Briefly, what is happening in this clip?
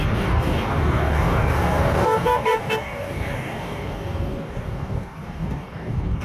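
A heavy truck's engine rumbling as it passes.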